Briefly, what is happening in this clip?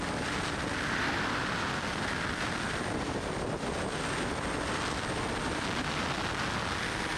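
Heavy wind rushing over the microphone of a Kawasaki Ninja ZX-10R ridden at highway speed, with the bike's inline-four engine note underneath.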